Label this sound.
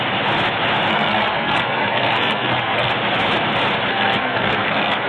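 dragster engine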